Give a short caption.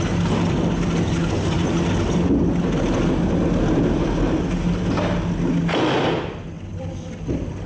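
Gondola cabin passing over a pylon's sheave rollers, heard from inside the cabin: a steady rumbling hum with clattering.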